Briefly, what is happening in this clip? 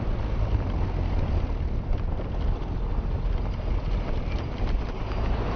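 BMW R1200GS boxer-twin motorcycle engine running at a steady road speed on a gravel track, with wind noise on the microphone.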